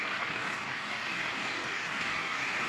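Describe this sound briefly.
Universal 640 DTC tractor's diesel engine running steadily under load while it pulls a plough.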